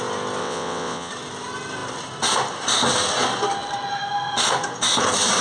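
Automatic pouch packing machine running through its cycle: a steady motor hum, broken twice, about two and a half seconds apart, by a short loud burst of noise as a pouch is sealed and cut.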